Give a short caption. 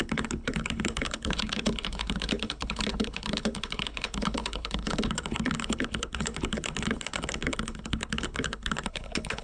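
CZC Reaper mechanical keyboard with TTC Red linear switches being typed on: first several short separate runs of key clicks with brief pauses.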